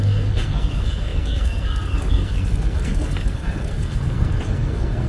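Street ambience: a steady low rumble of city traffic, a bird chirping a quick run of high notes in the first half, and scattered footstep clicks.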